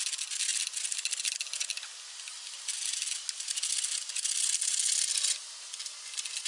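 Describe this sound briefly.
Hand saw cutting through PVC pipe: repeated bursts of sawing strokes with short pauses between them.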